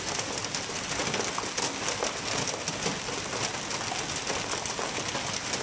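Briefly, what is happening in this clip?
Hail and rain pelting a Chevrolet truck, the tarp over its windshield and a concrete driveway: a steady, dense clatter of countless small ticks.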